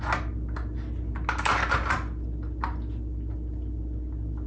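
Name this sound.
dog puzzle toy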